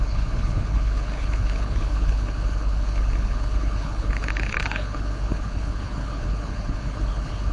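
Motorboat engine running steadily under way while towing a water skier, with a low rumble and the rush of the wake behind the boat.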